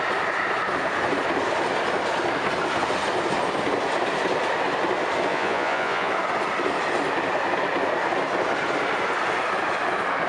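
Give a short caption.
A freight train of tank wagons approaching and passing at speed close by.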